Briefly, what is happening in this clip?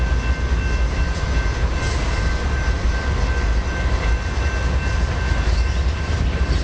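BNSF diesel-electric freight locomotives passing close as they pull a departing train, with a heavy, steady engine rumble and a thin, steady high whine over it.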